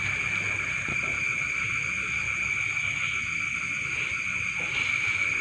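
Steady chorus of crickets, trilling continuously without a break.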